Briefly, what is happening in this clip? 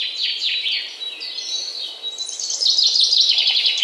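Birdsong.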